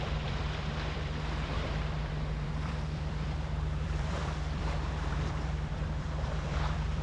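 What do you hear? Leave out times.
Wind buffeting the microphone and the sea rushing and splashing around a sailing yacht in rough tidal water, with a steady low hum underneath.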